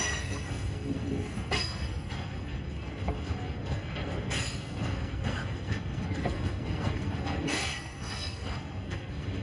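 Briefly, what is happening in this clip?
Phosphate hopper wagons of a freight train rolling past, with a steady low rumble of wheels on the rails.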